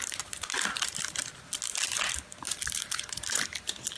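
Foil trading-card packet crinkling in the hands in short, irregular crackles as it is being opened.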